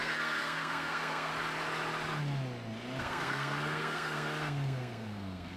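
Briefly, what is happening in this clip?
Car doing a burnout: the engine is held at high revs while the tyres spin and squeal in two long stretches with a short dip between.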